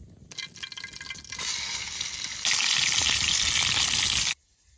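A rushing, hiss-like noise that grows louder in steps and stops abruptly about four and a half seconds in.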